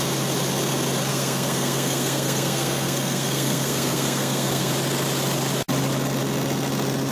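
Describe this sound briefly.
Helicopter engine and rotor running steadily in flight, a loud even drone heard from inside the cabin.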